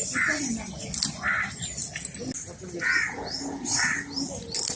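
Crows cawing repeatedly, with small birds chirping higher up. Two sharp snips of scissors cutting mint stems, about a second in and near the end.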